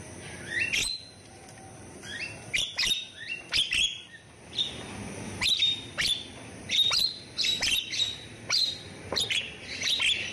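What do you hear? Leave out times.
Javan myna (jalak kebo) singing.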